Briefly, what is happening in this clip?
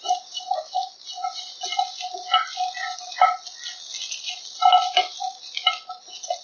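Silicone spatula stirring and scraping grated coconut, cashews and whole spices around a dry nonstick pan: a rustling scrape with frequent light knocks against the pan.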